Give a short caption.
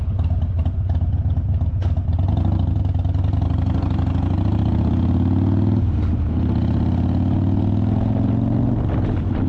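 Harley-Davidson motorcycle's V-twin engine running steadily under way.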